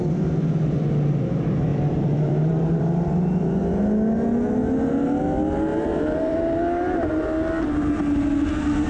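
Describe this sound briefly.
Kawasaki superbike's engine under race throttle, heard from the bike's own mount.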